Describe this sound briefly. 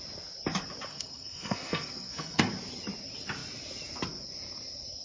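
Steady high-pitched drone of insects, with a handful of sharp knocks from footsteps on wooden steps and deck boards.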